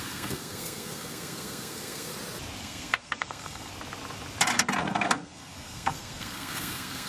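Small balls rolling down a rough concrete channel, a steady low rolling noise, with a few sharp clicks about three seconds in and a short burst of clattering about five seconds in as a ball knocks into a plastic toy garage.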